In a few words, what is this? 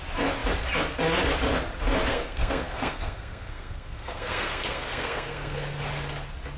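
clothing rustle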